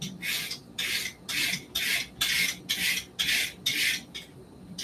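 Vegetable peeler shaving thin strips off a daikon radish held in the hand: short scraping strokes, about two a second.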